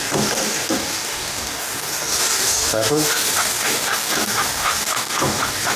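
Chopped onion, shallot, garlic and carrot sizzling gently in a stainless steel sauté pan, being sweated rather than browned. From about halfway through, a pepper mill grinds over the pan in quick, crackly clicks.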